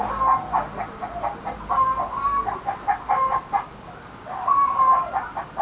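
Spotted dove cooing in three short phrases, each a run of pulsed notes.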